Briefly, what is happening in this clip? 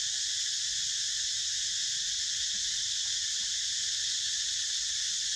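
A steady, high-pitched chorus of insects droning without a break.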